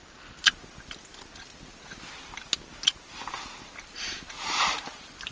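Small wood cooking fire crackling, with a few sharp pops about half a second in and twice around two and a half seconds in. Two soft rushes of wind follow near the end.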